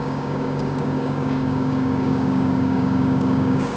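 A steady machine hum made of several low tones, growing slightly louder, then cutting off just before the end.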